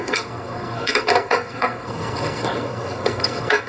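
A couple of rubbing strokes at the start, then scattered light clicks and clinks of a hand tool and small parts being handled against a projector's plastic base. There is a quick cluster of clicks about half a second in and a single sharper click near the end.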